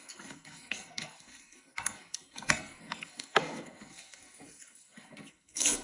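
Noodles being slurped and chewed off chopsticks: a run of short, uneven slurps, the loudest about five and a half seconds in and again just before the end.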